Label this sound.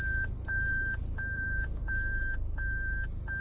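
reversing beeper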